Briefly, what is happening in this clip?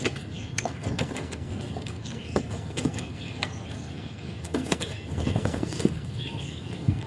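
Birds' wings flapping in short flurries, with scattered sharp clicks and knocks.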